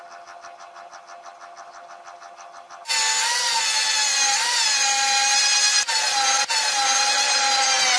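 A small lathe running with a steady, evenly pulsing hum as its cutting tool peels curls off a red workpiece. About three seconds in, it gives way suddenly to a handheld rotary tool's loud high-pitched whine, its grinding stone working the piece, with the pitch wavering under load until it cuts off abruptly near the end.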